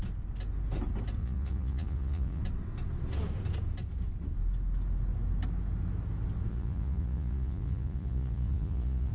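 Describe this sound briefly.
Mercedes Actros truck's diesel engine running, heard from inside the cab.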